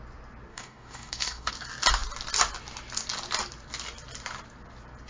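Foil wrapper of a trading card pack being torn open and crumpled: a run of crackling rustles, loudest one and a half to two and a half seconds in.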